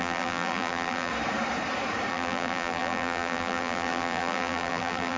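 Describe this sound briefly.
Steady rushing hiss of a gas torch burning, heating the seized, rusted bolts and pivot of the motorcycle's front fork to break them loose.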